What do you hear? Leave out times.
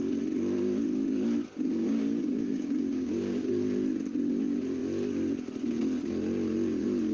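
Dirt bike engine at low speed over rocky trail, the revs rising and falling with throttle and clutch and briefly dropping off now and then.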